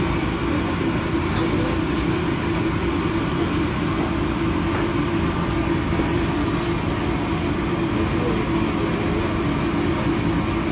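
Steady drone of a ship's running machinery: an even hum with a constant tone that does not change.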